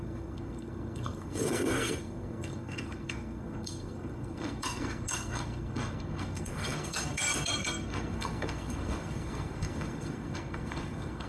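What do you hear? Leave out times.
Stainless metal chopsticks clicking and clinking against a ceramic bowl and plates while noodles are picked up and eaten, with wet mouth sounds of slurping and chewing.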